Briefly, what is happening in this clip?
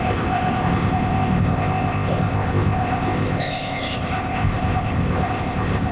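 A machine running steadily: a constant hum with a thin, even whine over it.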